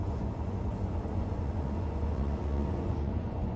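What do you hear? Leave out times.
Semi truck's diesel engine running steadily at road speed, a continuous low drone with road and tyre noise, heard from inside the cab.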